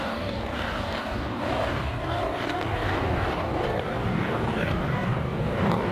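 Aircraft engine drone, steady and loud, its pitch slowly shifting.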